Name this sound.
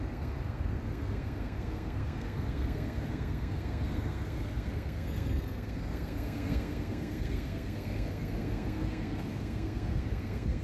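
rumble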